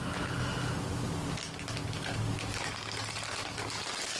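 Plastic Hershey's Kisses candy bags crinkling and rustling as they are handled and sorted through, a dense run of irregular crackles.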